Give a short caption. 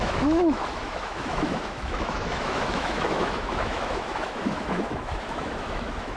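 Fast, high river water rushing and churning around a plastic kayak running rapids, with paddle strokes splashing and wind buffeting the microphone.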